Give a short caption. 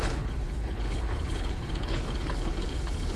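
VAZ 2105 rally car's inline four-cylinder engine running hard on a gravel stage.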